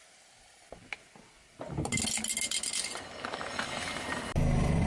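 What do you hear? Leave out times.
Several short takes of a car tyre rolling over small plastic objects, a fidget spinner and sunglasses among them, with cracking and crunching as they break. Between the cracks the car's engine runs.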